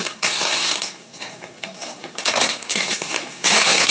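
Close-miked crunching bites and chewing of crispy fried fast food, in a quick run of crackly clicks. About three and a half seconds in, a loud, brief rustle of a paper food wrapper.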